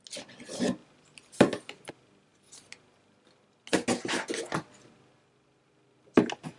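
Cardboard game board and box being handled: several short bursts of cardboard scraping and rustling as the board is lifted and set down beside the box.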